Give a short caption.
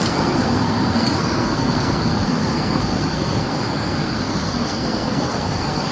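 Insects calling in one steady, unbroken high-pitched drone, over a low background rumble of outdoor noise.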